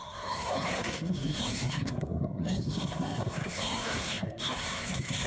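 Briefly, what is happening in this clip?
Radio-controlled monster truck's electric motor whining, rising and falling in pitch as it is throttled, over a steady outdoor noise.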